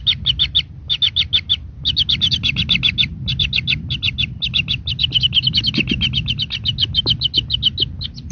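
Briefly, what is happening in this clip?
Kingfisher nestlings in their burrow nest giving high chirping begging calls, fast-repeated and almost continuous.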